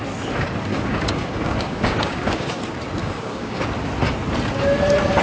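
La Trochita narrow-gauge steam train running along the track, heard from an open carriage window: a steady rumble with the wheels clicking over rail joints. Near the end the locomotive's whistle starts a steady tone.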